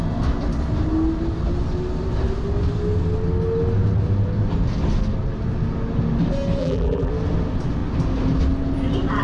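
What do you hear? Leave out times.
Electric railcar pulling away from a station and accelerating: its motors give a rising whine over a steady low running rumble.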